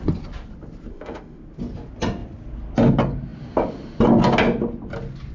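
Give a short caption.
Irregular clunks, knocks and clatter of tools and parts being handled on a car in a small garage.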